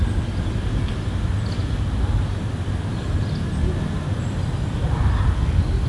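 Outdoor ambience: a steady low rumble with a few faint, brief high-pitched sounds scattered through it.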